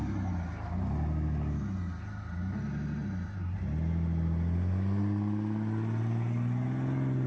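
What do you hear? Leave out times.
Lifted Jeep LJ's engine running as the Jeep is driven off a trailer.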